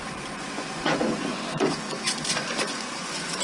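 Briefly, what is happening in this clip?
Hand cutters snipping through a refrigerator's power cord, with the handling of the cord and fridge: a handful of sharp clicks and snaps.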